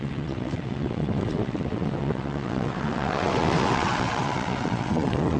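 Wind rushing over the microphone of a bicycle coasting fast downhill, with the tyres rumbling over cracked, broken asphalt. About halfway through a louder rushing swell rises and fades as a vehicle passes close by.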